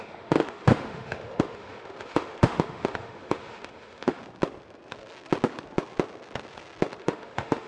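Aerial fireworks shells bursting in quick succession: a rapid, irregular string of sharp bangs, several a second, with crackling in between.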